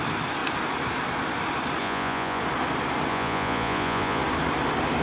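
Steady drone of KiHa 40-series diesel railcars idling while they stand at a station platform, with one brief high tick about half a second in.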